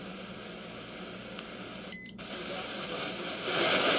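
XHDATA D-109 shortwave receiver's loudspeaker playing a weak shortwave broadcast buried in hiss and static. The audio breaks off briefly about two seconds in as the radio steps to the next scanned frequency, then comes back with louder noise and a stronger signal near the end.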